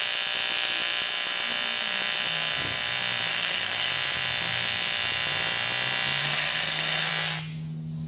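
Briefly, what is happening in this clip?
Electric arc welding: the arc runs with a steady crackling buzz.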